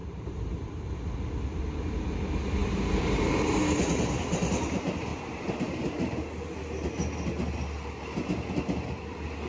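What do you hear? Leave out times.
Alsthom diesel-electric locomotive running past on a passenger train.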